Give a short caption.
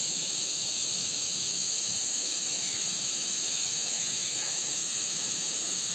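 Flood water rushing and churning as it pours through a dam's open radial spillway gates.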